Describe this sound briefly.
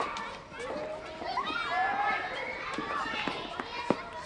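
A schoolyard full of children shouting, calling and chattering as they run and play, many high voices overlapping.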